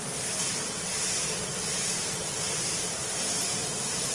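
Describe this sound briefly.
CNC laser cutting machine cutting thin sheet steel.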